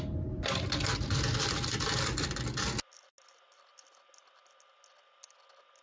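Nickels clinking and clicking as they are picked from a wooden tray and pressed into the slots of a plastic coin-counting tray, with many small rapid clicks. The sound cuts off abruptly about three seconds in, leaving near silence.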